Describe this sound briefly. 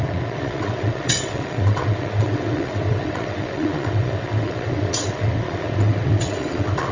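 A metal spatula stirring a watery pea-and-potato curry in a metal kadai, scraping against the pan now and then, over a steady low hum.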